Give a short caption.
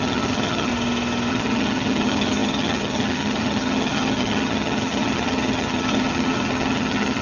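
Steady machine hum with one strong low tone and an even hiss, unchanging throughout, typical of a 16mm film projector's motor and fan running; no sound from the game itself is heard.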